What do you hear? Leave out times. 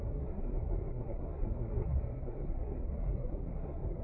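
Steady low road and engine rumble heard from inside a vehicle driving at highway speed, about 80 km/h.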